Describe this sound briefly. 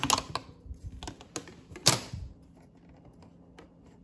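Plastic headlight template clicking and tapping against a golf cart's plastic front cowl as it is handled and pressed into place.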